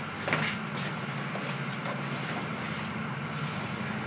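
Steady low hum of room noise in a quiet meeting room, with one brief knock about half a second in and a short hiss near the end.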